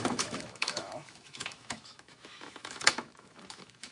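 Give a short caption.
Cardboard box tabs being worked and pulled free by hand.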